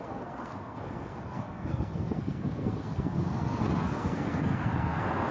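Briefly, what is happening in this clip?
Cars passing on a wet road.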